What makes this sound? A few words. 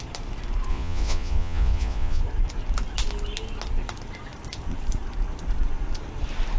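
dog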